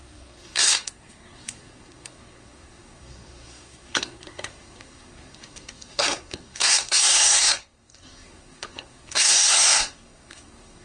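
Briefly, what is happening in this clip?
Makita cordless drill-driver spinning bolts out of an engine case in several short whirring bursts.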